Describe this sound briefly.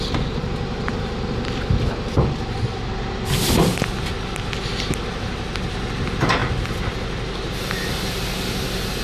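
Diesel truck engine idling steadily.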